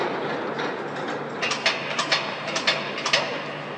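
Assembly-hall noise with a steady low hum, joined from a little under halfway through by a quick series of sharp metallic clicks and knocks as metal parts and lifting fittings are handled.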